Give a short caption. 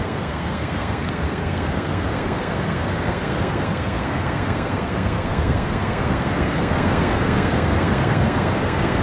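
Steady wind noise on the microphone of a crashed drone lying in grass.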